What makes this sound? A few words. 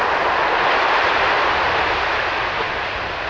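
lake waves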